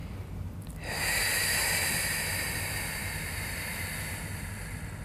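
A long, slow exhale through the mouth: a breathy hiss that starts about half a second in and fades away gradually. It is a controlled out-breath held in a deep stretch.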